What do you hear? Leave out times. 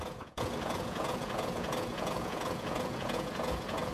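Heavy diesel engine of earthmoving machinery running steadily with a fast mechanical clatter.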